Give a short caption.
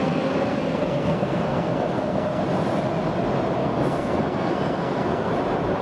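Bombardier T1 subway train pulling out of the station. Its electric traction motors whine, rising in pitch as it gathers speed, over a steady rumble and rattle of steel wheels on rail.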